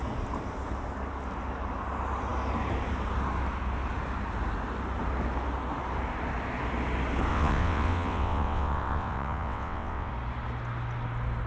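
Road traffic: a vehicle passes, its tyre and engine noise swelling to a peak about seven and a half seconds in and then fading, over a steady low rumble.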